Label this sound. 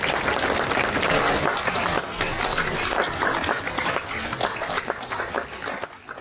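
applause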